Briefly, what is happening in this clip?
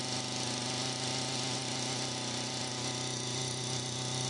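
Echo SRM210 string trimmer's two-stroke engine running just after a cold start on a freshly installed carburetor and fuel lines, choke off.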